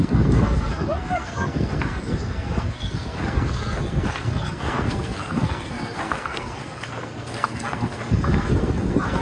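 Footsteps on a gravel path, with people's voices in the background and short chirping bird calls.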